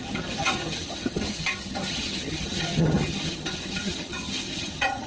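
Metal spatula clacking and scraping on a flat griddle as chopped chicken filling is pushed and tossed, over the steady sizzle of food frying. The sharp, ringing clacks come irregularly, the loudest just after the start and another near the end.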